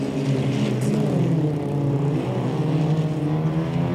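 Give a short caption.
Several folkrace cars' engines running hard on a dirt track, their pitch rising and falling as they accelerate, lift and pass.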